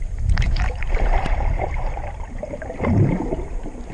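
Underwater recording from a camera carried by a swimming freediver: water rushing and gurgling against the camera with a low rumble and scattered sharp clicks.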